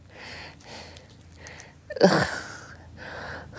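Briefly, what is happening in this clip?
A woman's heavy breathing in soft puffs.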